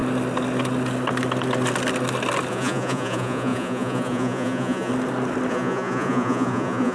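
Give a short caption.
Powersmart 80-volt cordless twin-blade mower running with a steady electric hum while mulching grass and leaves.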